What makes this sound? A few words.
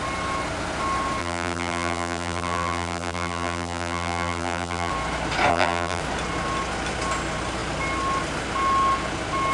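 backhoe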